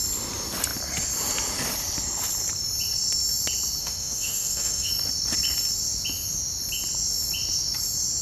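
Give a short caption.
Night insects, crickets among them, chirring steadily in a high pulsing drone.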